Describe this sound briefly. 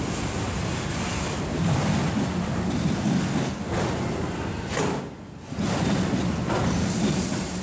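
Freight train of autorack cars rolling past at close range: a steady rumble of steel wheels on rail, with irregular clacks as the wheels cross rail joints.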